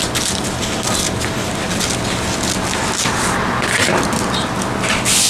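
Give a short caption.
Scissors snipping through tissue paper, a run of small crisp cuts.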